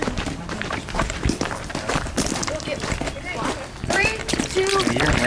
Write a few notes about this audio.
Sound recording by Zachary Roberts and Alicia Roberts. Walking to see the bison exhibit, Ouabache State Park, Bluffton, IN. Recorded at an Arts in the Parks Soundscape workshop at Ouabache State Park, Bluffton, IN. Sponsored by the Indiana Arts Commission and the Indiana Department of Natural Resources.